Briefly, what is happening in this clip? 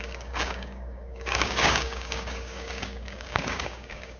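Thin plastic bag crinkling and rustling in irregular bursts as a kitten moves around inside it.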